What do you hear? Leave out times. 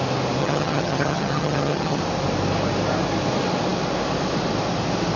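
Steady muffled rumble and hiss of airport apron noise heard through terminal glass.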